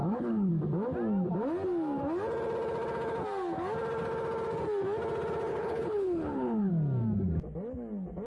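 Kawasaki ZX-10R's inline-four engine revved in quick blips, the pitch jumping up and falling back several times. It is then held at high revs with short dips for a few seconds, slides back down, and is blipped again more quietly near the end.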